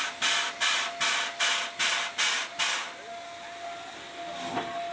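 SY-class 2-8-2 steam locomotive's exhaust beating at the chimney, about two and a half chuffs a second, stopping about three seconds in and leaving a steady hiss of steam.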